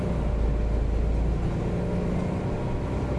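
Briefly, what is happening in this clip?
Mercedes-Benz O530 Citaro Facelift city bus under way, heard from inside the passenger cabin: engine and drivetrain running with a steady low rumble. Its note shifts up and down as the bus changes speed.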